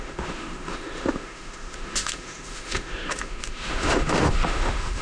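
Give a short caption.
A hiker's footsteps on a rough bush track: irregular scuffing steps.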